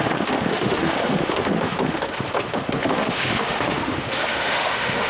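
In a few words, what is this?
boat at sea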